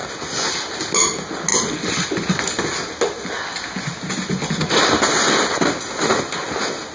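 A corgi puppy's claws clicking and pattering on a hardwood floor as it scampers after a toy, with a few sharp knocks, the loudest about a second in.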